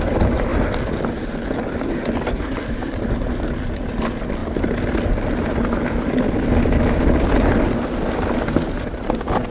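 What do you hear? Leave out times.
Mountain bike riding fast down a dirt trail: wind rushes over the camera microphone, the tyres rumble on the dirt, and the bike rattles and clicks over bumps.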